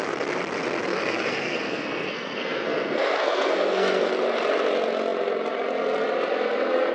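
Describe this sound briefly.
MiG-31 interceptor taking off on full afterburner: a loud, even jet roar.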